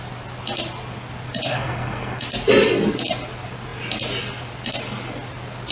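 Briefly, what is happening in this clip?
Computer mouse button clicking: faint, sharp single clicks in irregular runs, some in quick pairs.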